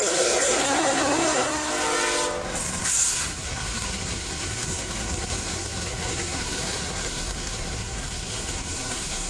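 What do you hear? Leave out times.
CSX freight train led by a GE ES44AH diesel locomotive: its air horn sounds in long blasts over the engine rumble.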